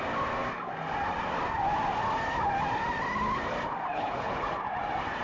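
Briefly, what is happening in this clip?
Pickup truck doing donuts: its spinning tires squeal in one long, wavering screech while the engine revs up and down again and again.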